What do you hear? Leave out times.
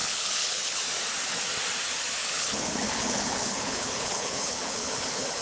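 Oxy-fuel cutting torch burning through a steel rail, a steady loud hiss of the gas jet.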